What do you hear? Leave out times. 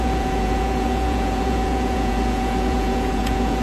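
Hurco TMM 8 CNC lathe running with a steady hum, a low drone and a constant high whine, with a few faint ticks.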